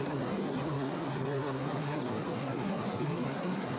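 Steady machine drone of running refrigeration equipment, compressors and fans, with a constant low hum.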